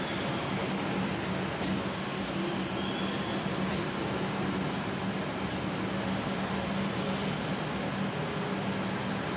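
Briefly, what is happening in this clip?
Suburban electric train moving along the platform close by: a steady rumble of wheels and running gear over a constant low hum.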